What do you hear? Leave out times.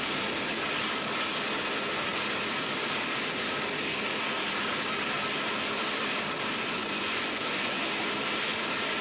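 Air France Airbus A380's four Engine Alliance GP7200 turbofans running at taxi power as the jet rolls slowly past. It is a steady jet noise with a thin, constant whine, holding an even loudness throughout.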